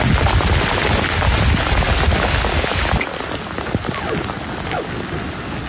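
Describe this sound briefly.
Steady rain falling, a dense patter of drops.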